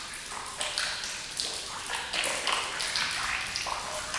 Crugey, France - Drops into the cement mine
Into the wide underground cement mine, drops are falling onto the ground, with a few particular reverb you can hear in near every big mine.
15 June 2017, ~18:00